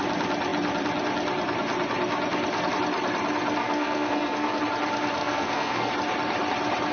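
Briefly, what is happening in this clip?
Napkin tissue converting machine, a two-colour printing and napkin-folding line, running at speed: a steady, fast mechanical rattle with a steady hum under it.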